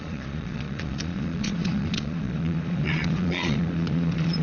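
A vehicle engine hums steadily with a low tone, slowly growing louder, with a few short clicks over it.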